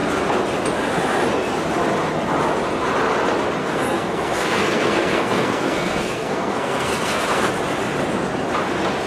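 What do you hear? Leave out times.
Freight train of covered hopper cars rolling past close by: a steady, loud rumble and clatter of steel wheels on the rails.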